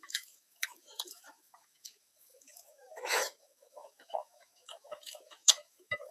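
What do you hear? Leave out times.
Close-miked chewing of a mouthful of rice mixed with soft gourd curry: wet lip smacks and sharp mouth clicks in an irregular stream.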